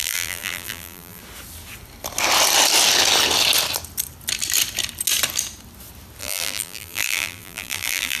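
Small die-cast toy cars handled on a wooden floor: scattered light clicks and clacks as they are picked up and set down, with a rustling scrape lasting about a second and a half around two and a half seconds in.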